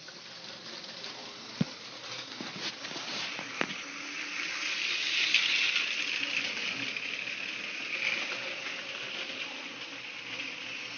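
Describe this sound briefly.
Lego 7939 cargo train running on plastic track: the whirring and rattling of its train motor and wheels swells each time it passes close by, several times over.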